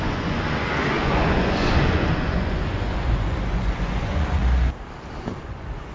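Wind buffeting the microphone: a heavy low rumble over outdoor hiss that cuts off abruptly about four and a half seconds in.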